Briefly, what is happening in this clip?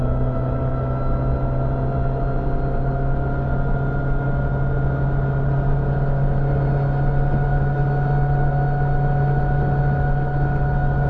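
Citroën C2 R2 rally car's four-cylinder engine heard from inside the cabin, cruising steadily with a loud low drone.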